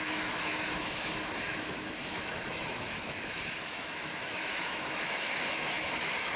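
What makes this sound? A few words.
jet engine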